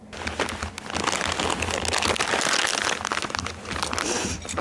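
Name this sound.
plastic bag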